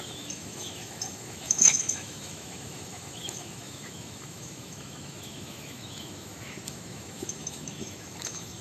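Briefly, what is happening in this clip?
Two puppies play-fighting, with scattered short yips and small dog vocal sounds among quieter scuffling.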